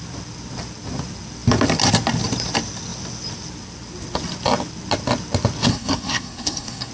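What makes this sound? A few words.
toy handling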